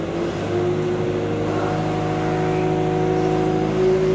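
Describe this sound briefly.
Mobile crane's diesel engine running while it lifts a rail wheelset.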